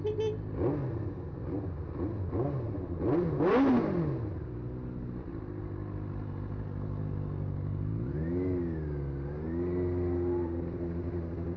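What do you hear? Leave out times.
Benelli TNT600's inline-four engine idling in slow traffic.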